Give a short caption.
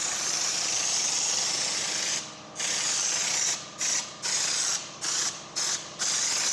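Compressed-air coating gun spraying textured bedliner paint (U-POL Raptor type), a loud hiss that starts and stops as the trigger is pulled and released. Mostly short bursts.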